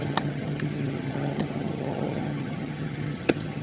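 Steady rumble of road traffic, with three sharp clicks of a shovel blade chopping into sod, the loudest about three and a half seconds in.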